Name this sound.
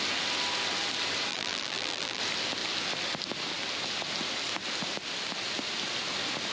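rain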